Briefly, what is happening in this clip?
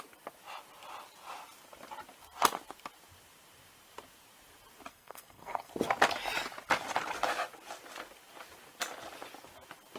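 A cardboard toy box being wrestled open by hand: irregular rustling, scraping and crinkling of card and packaging, with sharp clicks and a few louder bursts of tearing.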